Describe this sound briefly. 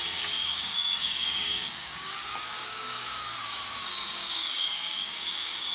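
Angle grinder with a hook-and-loop sanding disc sanding a jujube-wood slab, running continuously with a high whine that wavers in pitch as the disc bears on and eases off the wood.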